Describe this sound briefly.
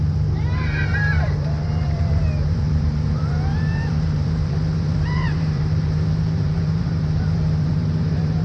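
Towboat engine throttling up to pull a rider out of the water.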